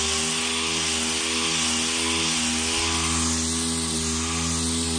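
Air-powered random orbital sander running steadily while sanding car paint with 800-grit hook-and-loop paper on an interface pad: a steady hum with an even air hiss, its pitch wavering slightly as it is pressed and moved.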